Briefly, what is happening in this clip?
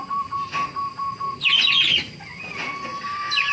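Caged murai songbird giving short, sharp chirps, with several brief bursts of wing flapping as it shakes out its feathers after a bath.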